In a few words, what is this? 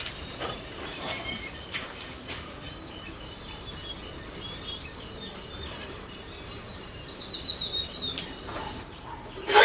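file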